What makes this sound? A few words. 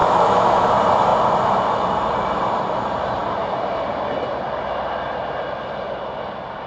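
diesel locomotive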